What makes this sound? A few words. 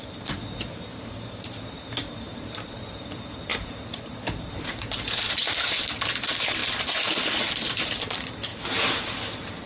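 card pack wrapper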